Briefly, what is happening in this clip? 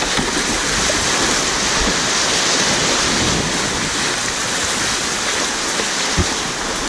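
Whitewater river rushing over rapids, a steady wash of water noise heard close from a kayak.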